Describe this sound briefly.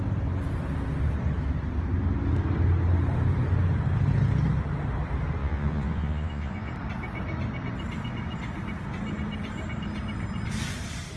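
Busy city road traffic, trucks and cars passing with a steady low rumble.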